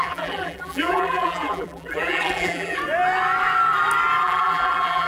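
A crowd of people cheering and shouting together, with several long held screams in the second half.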